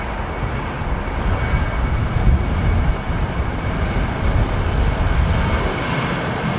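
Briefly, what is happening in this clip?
Boeing 737-800's CFM56 turbofan engines at takeoff thrust, a continuous jet rumble that grows steadily louder as the airliner accelerates down the runway and lifts off.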